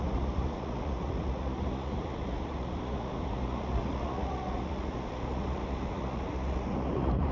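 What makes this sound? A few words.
dog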